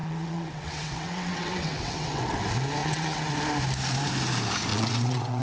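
Rally car approaching at speed on a gravel stage, its engine revs rising and falling several times and growing louder as it nears, with the rush of tyres on gravel.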